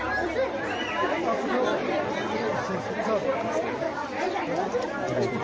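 Crowd chatter: many voices talking over one another, none clear enough to make out.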